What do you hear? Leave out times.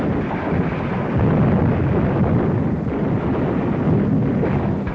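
Artillery barrage on a 1940s film soundtrack.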